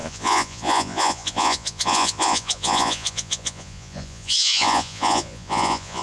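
Macaques calling: quick runs of short, sharp calls, about three or four a second, in two bouts with a pause of about a second and a half between them.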